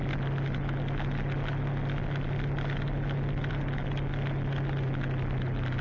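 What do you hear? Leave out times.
2016 Kawasaki ZX-10R's inline-four engine, de-catted and fitted with an aftermarket exhaust, droning at a steady cruise, with a thick hiss of wind and rain spray over the microphone.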